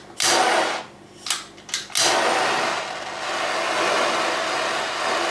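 Handheld butane torch: several sharp igniter clicks, then the flame catches about two seconds in and hisses steadily.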